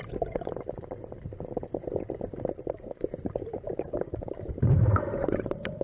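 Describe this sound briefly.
Underwater noise heard through a diving camera's housing: water swishing and gurgling as the spearfisher moves, broken by sharp knocks and thumps.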